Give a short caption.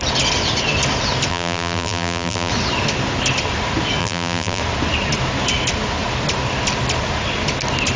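Hummingbirds calling: a running series of sharp, high ticks.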